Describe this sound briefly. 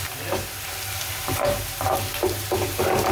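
Chopped onions sizzling in hot oil in a frying pan, stirred with a wooden spoon that scrapes and knocks against the pan.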